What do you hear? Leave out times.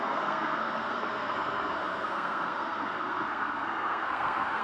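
Emirates Boeing 777-300ER's GE90 turbofan engines running at low taxi thrust as the airliner rolls slowly past and turns away.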